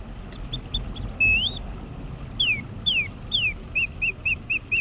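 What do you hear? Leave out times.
Reuge singing bird cage playing its mechanical birdsong.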